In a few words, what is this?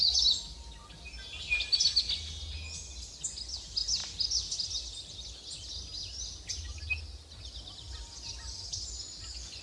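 birds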